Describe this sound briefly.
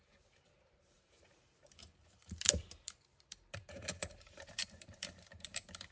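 Small metal parts clicking and knocking as a snowmobile recoil starter is put back together in its aluminium housing.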